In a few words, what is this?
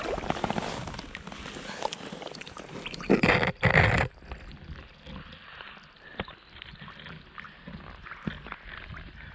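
water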